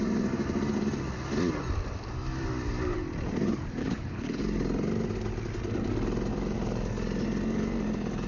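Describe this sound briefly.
Yamaha YZ250X two-stroke dirt bike engine revving up and down as the bike is ridden over a rocky trail, heard from on the bike with wind on the microphone.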